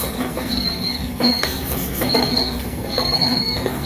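A metal spoon stirring thin batter in a ceramic bowl, with a few soft clinks against the bowl. A thin, high whistling tone repeats about once a second in the background.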